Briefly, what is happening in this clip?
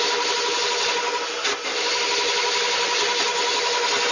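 Large homemade wood lathe spinning a big poplar log while a long boring-bar scraper hollows its inside.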